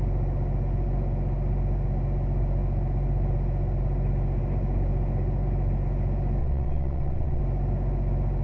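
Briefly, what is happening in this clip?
Semi-truck diesel engine idling with a steady, unchanging low drone.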